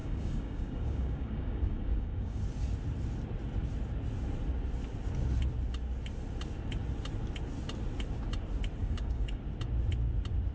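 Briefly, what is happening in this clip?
Car driving on city streets, heard from inside the cabin: a steady low road and engine rumble with scattered faint clicks.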